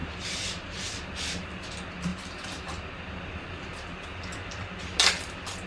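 Soft rustles and light taps from handling trading cards and their packs, with one sharp click about five seconds in, over a steady low hum.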